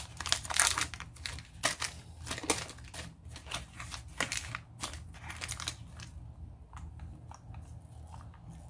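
Small plastic toy packaging crinkling and crackling as it is handled and picked open by hand, a dense run of irregular crackles for about six seconds, then fainter and sparser.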